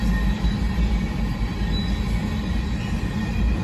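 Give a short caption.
Empty covered hopper cars of a freight train rolling by: a steady rumble of steel wheels on the rails, with a thin, high wheel squeal running over it.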